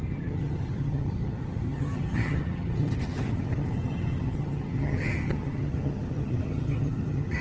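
Crow cawing three times, a couple of seconds apart, over a steady low background rumble.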